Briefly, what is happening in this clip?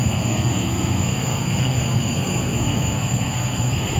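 Steady outdoor night ambience.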